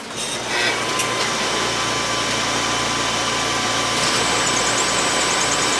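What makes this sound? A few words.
photocopier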